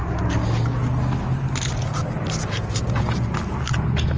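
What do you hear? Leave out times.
A low engine drone.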